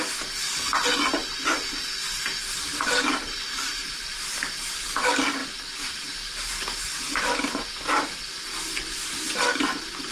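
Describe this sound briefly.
Long thin wooden rolling pin rolling out thin flatbread dough on a round wooden board, with irregular wooden clacks and knocks as the pin is rolled and shifted, a few much louder than the rest.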